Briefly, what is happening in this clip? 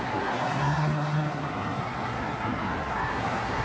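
City street traffic: a steady hum of cars driving past.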